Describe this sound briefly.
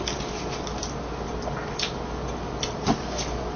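Scattered light clicks and ticks of people eating cake with plastic forks and chewing, irregular.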